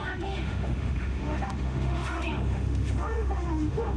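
Voices talking, not clearly spoken toward the camera, over a steady low rumble.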